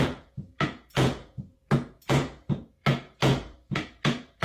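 A run of about thirteen sharp knocks, two or three a second, from working at the stuck cap of a plastic bottle of GAC 800 acrylic medium to loosen it.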